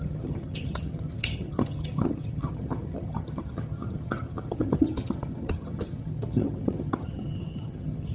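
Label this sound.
clay chewing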